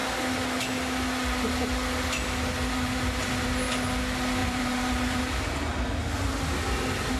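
A steady mechanical hum with a low held tone running under it, and a few faint clicks.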